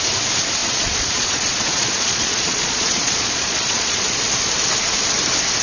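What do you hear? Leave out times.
Heavy rain pouring down steadily, hissing on pavement and drumming on a plastic wheelie-bin lid.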